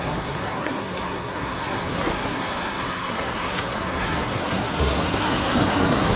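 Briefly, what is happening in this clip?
Surf breaking on a sandy beach, a steady rushing wash with some wind on the microphone.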